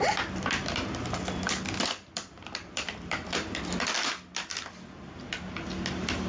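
Clear plastic blister packaging crackling and clicking irregularly as it is pulled off a plastic toy cash tray.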